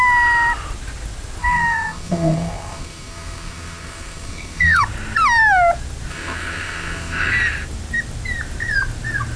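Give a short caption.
Young puppies whining and whimpering.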